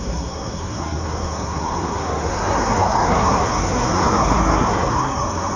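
A vehicle driving past on the road, its tyre and engine noise building to a peak about three to four seconds in and then fading as it moves away.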